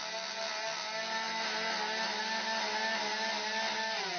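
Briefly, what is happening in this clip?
Two-stroke chainsaw running at high revs.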